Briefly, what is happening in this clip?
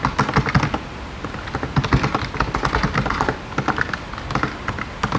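Computer keyboard being typed on: faint, quick, irregular runs of key clicks with short pauses between them.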